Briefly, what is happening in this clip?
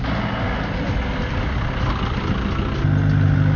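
Mahindra off-road jeeps driving past on a wet, muddy road: the hiss of tyres on the wet surface.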